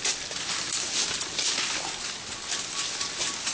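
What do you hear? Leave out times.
Footsteps and brushing through dry leaves and branches of undergrowth: irregular crackles and rustles.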